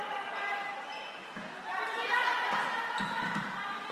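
Floorball play in a sports hall: players' voices calling out, with scattered knocks and thuds of feet, sticks and the plastic ball on the court.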